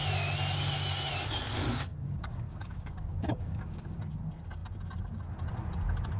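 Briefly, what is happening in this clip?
Cordless drill running as it bores a hole into an aluminum plate.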